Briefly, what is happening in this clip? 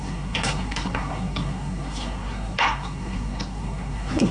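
Close-miked eating sounds of two people eating fufu and chicken in okra soup by hand: scattered wet chewing smacks and clicks.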